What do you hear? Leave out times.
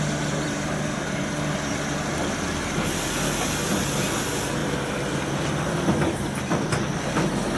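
Off-highway logging truck's diesel engine running steadily as it hauls a multi-trailer log load slowly past.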